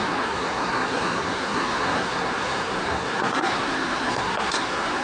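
Steady rush of flowing river water, with a few small splashes and drips from hands moving in the shallows about three seconds in.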